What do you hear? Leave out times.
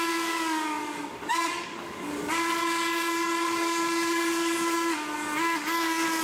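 Steam locomotive whistle heard from a car behind the engine, blowing a long blast, another long, a short and a final long, the grade-crossing signal, each blast sagging in pitch as it ends. After the last blast the train runs on with wheels clicking over the rail joints, fading away.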